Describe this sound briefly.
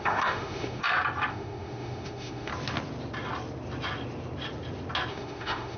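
Ratchet and O2 sensor socket clicking and clinking while unscrewing a downstream oxygen sensor from the exhaust pipe.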